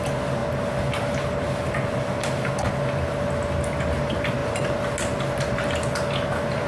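Steam iron being pushed and set down on a cotton shirt on an ironing board: irregular light clicks and taps over a faint steady hum.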